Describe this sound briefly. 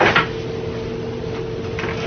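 An office chair being adjusted lower.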